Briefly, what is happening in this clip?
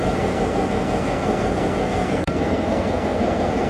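Two ALCO RS-3 diesel-electric locomotives idling steadily, their V12 ALCO 244 diesel engines running at a constant low idle.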